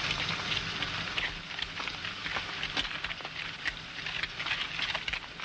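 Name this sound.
shovel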